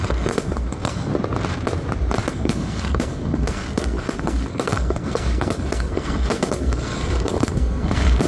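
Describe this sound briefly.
A fireworks display in full barrage.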